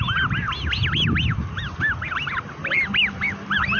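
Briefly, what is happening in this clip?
Juvenile black swans giving a steady run of short, high whistling peeps that rise and fall in pitch, several birds calling over one another, with soft low thuds between the calls.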